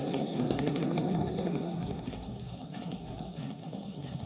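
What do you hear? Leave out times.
Small two-stroke engine of a backpack brush cutter running steadily at idle.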